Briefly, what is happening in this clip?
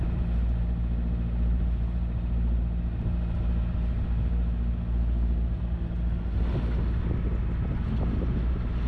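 Sailboat's inboard engine running steadily under motor, with wind on the microphone.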